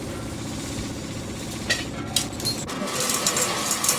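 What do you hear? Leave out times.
Fishing boat engine running steadily, with a few short clanks.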